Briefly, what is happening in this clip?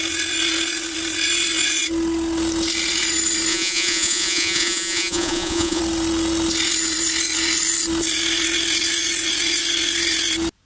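Sealey 250 W belt and disc sander grinding the edge of a steel lawn mower blade: a steady motor hum under a harsh hiss of the abrasive belt on steel.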